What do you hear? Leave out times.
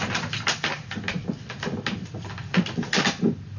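Crinkling and rustling of a dog-treat pouch being handled and torn open by hand, irregular crackles with a few sharper snaps.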